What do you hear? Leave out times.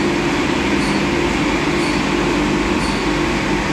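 Automatic car wash heard from inside the car: a steady rush of water spray and spinning wash brushes against the body and windows.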